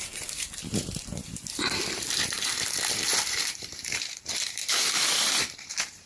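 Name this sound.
plastic bag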